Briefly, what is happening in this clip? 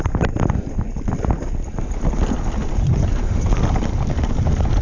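Wind buffeting the microphone of a mountain bike descending a rocky dirt trail at speed, with the steady rumble of the tyres over the ground and frequent rattles and knocks from the bike over rough spots.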